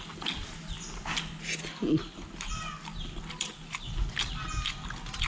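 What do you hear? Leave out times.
Chewing and wet lip-smacking while eating fried duck and rice by hand, with many short, sharp smacks scattered irregularly throughout.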